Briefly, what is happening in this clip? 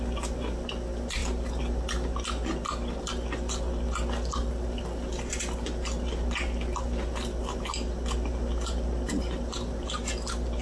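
Close-miked chewing of a sticky, sauced chicken drumstick: faint wet mouth smacks and small clicks throughout.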